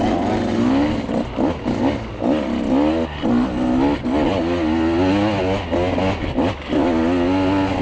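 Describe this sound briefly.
Dirt bike engine revving up and down with the throttle under load as it climbs a steep, rutted trail, with scattered knocks and clatter as the bike hits bumps.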